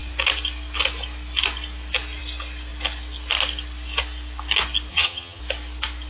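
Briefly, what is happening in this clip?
Close-miked mouth sounds of eating: a string of small wet clicks and smacks while chewing and swallowing a mouthful of shaved ice mixed with milk.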